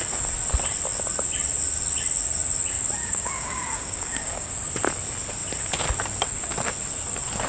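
Insect chorus in an oil palm plantation: a steady, high-pitched drone that holds without a break.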